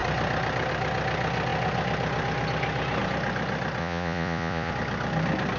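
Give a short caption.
Kubota compact tractor's diesel engine running at high revs as the front loader works a stump out of the ground.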